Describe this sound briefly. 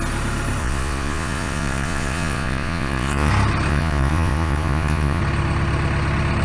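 JCB 3DX backhoe loader's 4.8-litre naturally aspirated four-cylinder JCB 448 diesel engine running, heard from inside the cab.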